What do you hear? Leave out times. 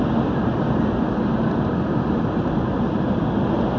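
A Downtown Line C951 (Bombardier MOVIA) driverless metro train running at speed through a tunnel, heard from inside the front car: a steady, dense rumble of wheels on rail and traction equipment.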